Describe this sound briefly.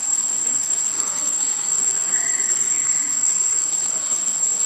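A steady, high-pitched insect drone holding one pitch, the continuous call of crickets or cicadas in forest undergrowth.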